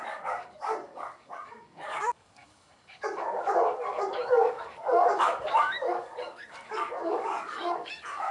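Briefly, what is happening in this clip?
Several small dogs barking and yipping over one another in near-continuous rapid bursts, begging for treats.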